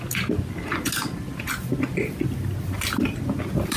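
Close-up chewing of a mouthful of milk chocolate with a soft liquid-caramel filling: quiet, irregular wet mouth clicks and smacks.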